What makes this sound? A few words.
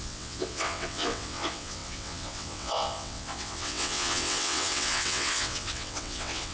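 foil wrapping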